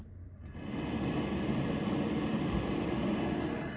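A high-pressure gas wok burner lit with a stick lighter: the gas flame builds over the first second and then burns with a steady, loud rushing noise.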